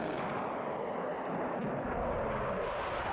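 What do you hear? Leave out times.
Loud, steady jet engine noise from low-flying fighter jets, an F/A-18 Hornet among them.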